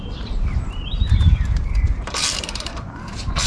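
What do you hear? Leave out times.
Socket ratchet with a 13mm socket clicking in short bursts as bolts are undone on a motorcycle frame, over a low rumble.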